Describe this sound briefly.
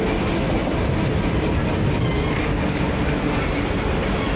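A moving train's rumble and wheel-on-rail noise heard from an open coach doorway.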